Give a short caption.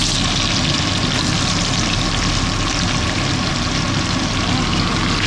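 Beef strips frying in a wok, a steady sizzle, with a spatula stirring and scraping the pan in occasional clicks.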